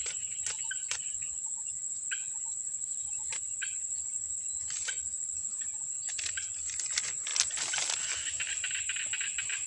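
Insects chirring steadily at a high pitch, with scattered small clicks and rustles of hands working in grass. A closer, pulsing chirr joins for about two seconds near the end.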